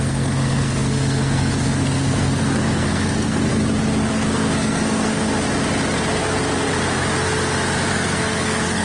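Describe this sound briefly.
Cummins NTA-855-G2 turbocharged, aftercooled inline-six diesel engine of a 300 kW standby generator set running steadily at constant speed.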